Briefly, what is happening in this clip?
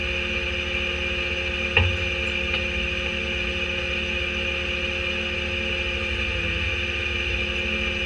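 Autocar Leach rear-loader garbage truck idling: a steady mechanical hum with constant tones, heard from inside the rear hopper. A few sharp knocks of metal come through it now and then.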